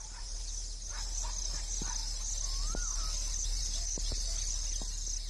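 Steady high-pitched chirring of insects such as crickets, with a short bird call about two and a half seconds in, over a low steady rumble.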